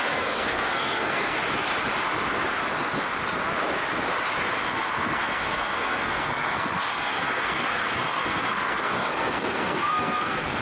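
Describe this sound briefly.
Steady rush of road traffic and wind noise while cycling along a main road.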